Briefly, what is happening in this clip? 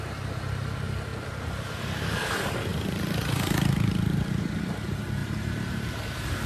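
Motorbike engine running steadily while being ridden along a wet road.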